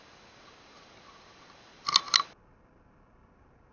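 Two sharp clicks about a fifth of a second apart, a little past the middle, over a faint hiss.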